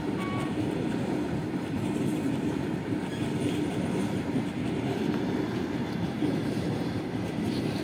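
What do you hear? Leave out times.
Long freight train of covered and open wagons rolling past, its wheels rumbling and clattering steadily on the track.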